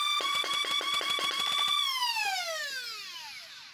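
Flywheel motors of a 3D-printed dual-barrel short-dart Nerf blaster running at speed with a steady high whine. About a dozen rapid solenoid pusher clicks, roughly eight a second, come as it fires. Then the whine falls steadily in pitch as the flywheels spin down.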